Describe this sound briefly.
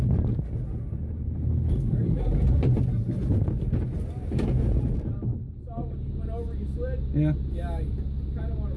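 An off-road vehicle's engine runs and revs under load while crawling over rock, with sharp knocks from the rocks.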